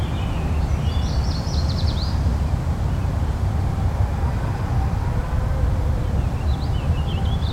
Washington Park, South Doctor Martin Luther King Junior Drive, Chicago, IL, USA - Summer Walk 4
Recorded with Zoom H2. An Interactive walk through Washington Pk.
Illinois, United States of America